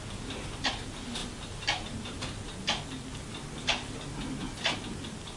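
A clock ticking faintly: a sharper tick about once a second with softer ticks in between.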